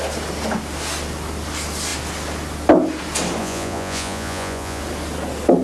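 Two sharp wooden knocks about three seconds apart, the first the louder, with faint shuffling between them over a low steady hum.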